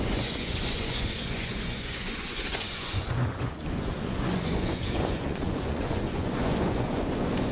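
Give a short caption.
Wind buffeting the action camera's microphone while a mountain bike descends a dirt trail at speed, the tyres rattling and crunching over loose dirt.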